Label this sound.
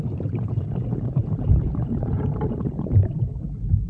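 underwater breathing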